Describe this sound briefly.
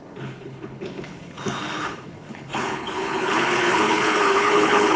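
Cordless drill driving a countersunk screw into MDF. A few light clicks and taps come first.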